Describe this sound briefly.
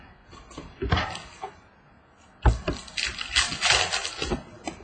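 Handling and opening a sealed box of football trading cards and its packs: irregular rustling and crinkling of wrapper and card packs.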